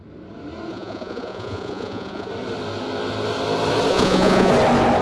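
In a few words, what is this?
race car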